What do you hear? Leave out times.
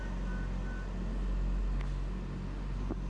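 Steady low electrical or machine hum.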